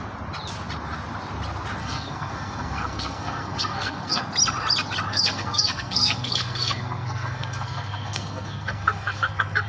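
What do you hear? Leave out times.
Caged chukar partridges calling.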